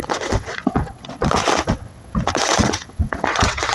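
Footsteps crunching through a thick layer of ice pellets covering the ground, four steps about a second apart.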